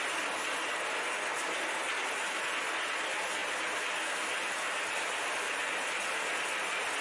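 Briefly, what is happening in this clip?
V-KOF electric wire stripping machine running steadily, its motor driving the feed rollers and slitting blade as scrap cable is fed through.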